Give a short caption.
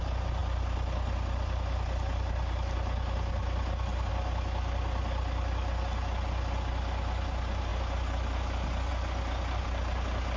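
A 2005 Peterbilt 379's diesel engine idling steadily, with a deep, even low rumble.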